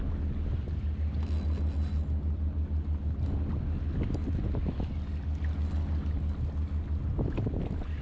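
Wind on the microphone and choppy sea water around a kayak, a steady low rumble with a faint hum in it, and a few brief knocks or splashes about halfway through and again near the end.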